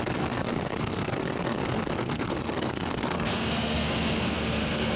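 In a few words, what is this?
aircraft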